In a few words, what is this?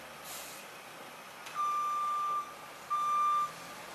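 back-up alarm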